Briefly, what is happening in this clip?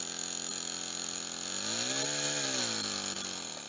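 Miniature single-cylinder double-acting model steam engine running fast on compressed air: a high, steady buzzing whir with a strong hiss of escaping air.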